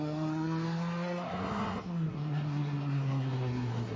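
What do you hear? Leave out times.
A Fiat 126 race car's tuned 1,300 cc engine, heard from inside the cabin, pulling hard through the gears.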